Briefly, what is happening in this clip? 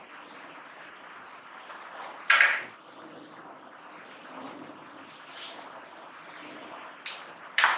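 Marker pen strokes on a whiteboard as a line of text is written and underlined, over a low room hiss.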